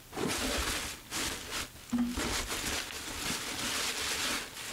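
Plastic trash bags rustling and crinkling as a hand rummages through garbage in a dumpster, with a couple of soft knocks.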